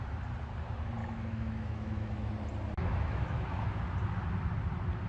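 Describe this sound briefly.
Steady rush of distant road traffic with a low rumble.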